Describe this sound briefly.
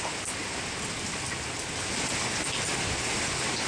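Steady rain falling on the yard and street, an even hiss with a few faint ticks of nearby drops.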